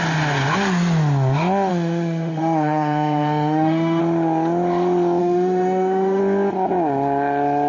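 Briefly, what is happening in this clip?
VW Golf III rally car's engine pulling hard under full throttle.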